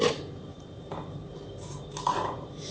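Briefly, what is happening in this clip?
Kitchen knife slicing tomatoes on a cutting board.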